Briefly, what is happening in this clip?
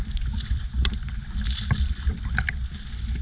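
Small sea waves lapping and splashing against a camera held at the water surface.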